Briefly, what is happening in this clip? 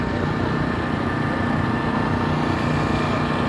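A motor vehicle's engine running at a steady pitch, growing slightly louder.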